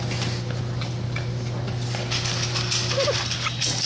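A litter of young puppies shuffling, rustling and mouthing each other on blankets, with a brief high squeak a little after three seconds, over a steady low hum.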